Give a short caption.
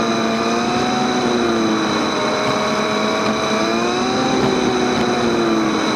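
Motorcycle engine under way, its pitch rising and falling repeatedly as the rider accelerates and eases off through bends, over a steady rush of wind and wet-road noise.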